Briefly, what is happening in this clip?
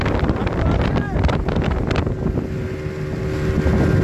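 Speedboat engine running at speed with a steady whine, and wind on the microphone.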